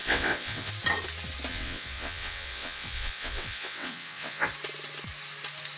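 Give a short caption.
Onions and smoked bacon sizzling as they fry in a pan to brown, a steady hiss with scattered clicks and scrapes as they are stirred.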